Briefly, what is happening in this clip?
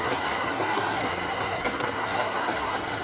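E217-series electric multiple unit running along the line, heard from inside the front cab: a steady rumble of wheels on rail with a constant hum of high tones above it.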